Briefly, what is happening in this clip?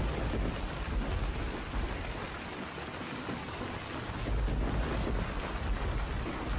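Very heavy rain falling steadily.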